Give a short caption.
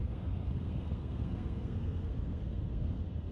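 Saab 9000 driving at speed, heard from inside the cabin: a steady engine drone over tyre and road noise.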